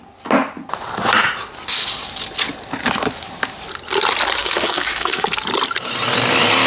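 Water splashing and sloshing as a rabbit carcass is dunked in a bucket of water and the marinade liquid is stirred. Near the end, a small cordless electric saw starts and runs with a steady motor hum as it cuts into a pumpkin, growing louder as it bites in.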